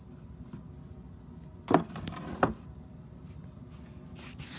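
Two sharp knocks about three quarters of a second apart, from things being handled in a wooden kitchen cabinet, with faint rustling between them.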